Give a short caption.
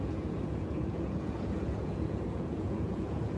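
A tour boat's engine running steadily as a low hum under a rush of water and wind.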